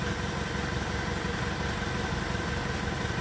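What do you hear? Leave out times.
Motorcycle engine idling steadily.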